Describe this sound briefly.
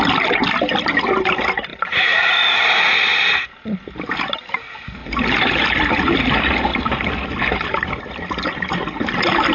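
Scuba diver breathing through a regulator underwater.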